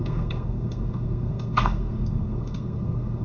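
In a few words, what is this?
computer keyboard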